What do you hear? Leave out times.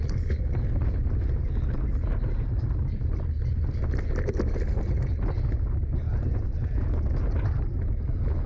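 Mountain bike riding over a rough trail: wind rumbles steadily on the microphone, and the bike keeps up frequent small rattles and knocks.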